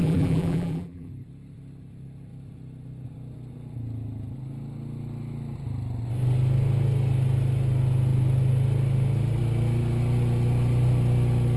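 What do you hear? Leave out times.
2014 Polaris Ranger 570 EFI utility vehicle's single-cylinder engine running as it drives.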